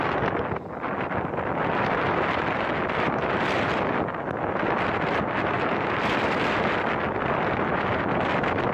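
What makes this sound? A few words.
wind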